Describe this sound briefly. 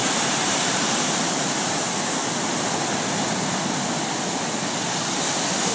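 Atlantic surf breaking and washing up a sandy beach.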